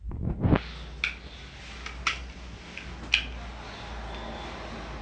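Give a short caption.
Large plastic building blocks clicking sharply a few times as a toddler handles and fits them together, over a steady background hiss. Before that, a run of low muffled bumps from the handheld phone being moved.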